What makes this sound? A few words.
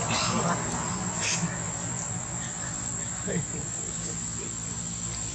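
insects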